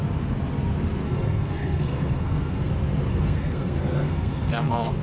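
Passenger train running, heard from inside the carriage: a steady low rumble throughout. A short burst of a man's voice comes near the end.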